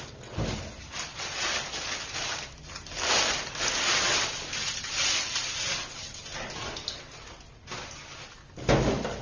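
Rustling of clothes and plastic packets being handled and pulled from wardrobe shelves, with two soft thumps near the end as things are knocked or set down.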